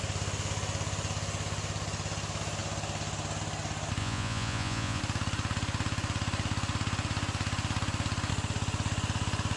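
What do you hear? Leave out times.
High-pressure car-wash pump running steadily under the hiss of a water jet spraying a car body.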